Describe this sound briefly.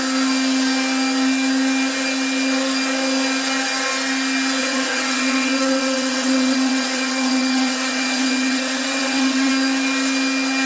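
Corded electric palm sander running steadily, its square pad sanding hardboard (masonite) with 150-grit sandpaper: a constant motor hum over the hiss of the paper on the board. The sanding scuffs the glossy face of the hardboard so paint will adhere.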